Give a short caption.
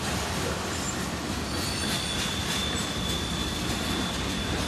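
Freight cars rolling past at a grade crossing: a steady rumble of steel wheels on rail.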